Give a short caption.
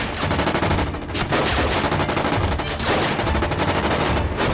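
Battle-scene gunfire from a film soundtrack: many small arms firing at once, shots overlapping in a dense, unbroken volley.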